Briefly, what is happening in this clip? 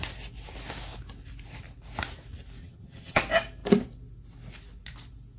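Handling noise from dressing a GI Joe action figure: its cloth fatigues rustle and scrape, with scattered small clicks from the plastic figure and its accessories.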